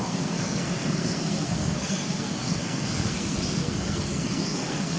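Outdoor ambience: a steady low rumble with faint, short high bird chirps recurring about once a second.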